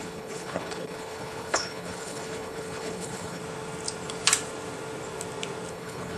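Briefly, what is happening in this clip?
Steady low room hum with three light clicks on the workbench.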